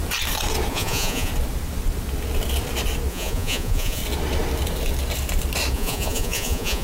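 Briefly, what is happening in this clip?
Scissors snipping through stiff white cardboard: a run of short, faint cuts.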